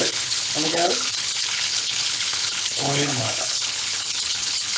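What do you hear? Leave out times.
Battered fish pieces deep-frying in hot oil in a small pan, a steady sizzle, as tongs turn and lift them. The batter coating is fried crisp and the fish is nearly done.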